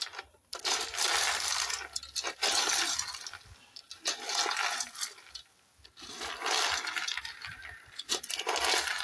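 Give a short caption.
Palm kernels frying in an aluminium pot over a fire, giving a dense run of sharp crackles and clicks as they release their oil.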